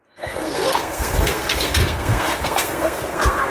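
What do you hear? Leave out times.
Footsteps and rustling through garden greenery, with irregular low thumps of wind or handling on the microphone.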